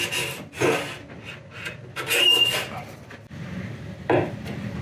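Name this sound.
block plane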